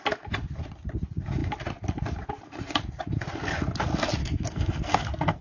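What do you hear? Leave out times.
Cardboard packaging being handled close to the microphone: irregular rustling, scraping and small clicks over a low rumble of handling noise.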